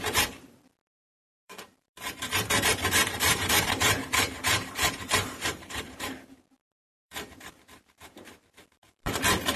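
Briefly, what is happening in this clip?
Carrots being grated on a flat stainless steel grater: runs of quick rasping strokes with short pauses between them.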